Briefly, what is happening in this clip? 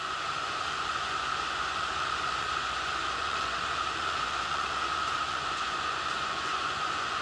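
JR Shikoku 1500-series diesel railcar idling at the platform: a steady engine and fan drone with a high-pitched hum.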